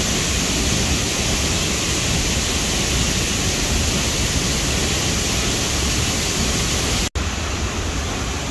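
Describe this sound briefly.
A waterfall close by, a steady full rush of falling water.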